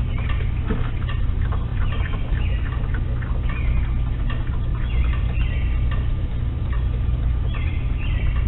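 Night porch ambience picked up by a security camera's microphone: a steady low hum, frequent small clicks and ticks, and short high chirping calls from a night animal every second or so, several in quick pairs near the middle and end.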